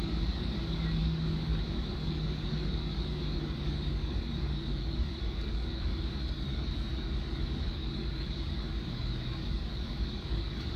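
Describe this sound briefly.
Cabin noise of a Boeing 737-800 taxiing, heard from a seat beside the wing: its CFM56 engines run steadily under a constant low rumble.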